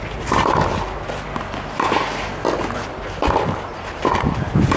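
Tennis balls struck with a racket: four sharp hits about a second and a half apart, with quieter knocks and shoe scuffs on the clay court between them.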